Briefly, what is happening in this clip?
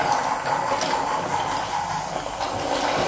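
Battery-powered toy train running along wooden track: a steady whirring motor with a fast rhythmic ticking, and scattered sharp clicks as it rolls over the track.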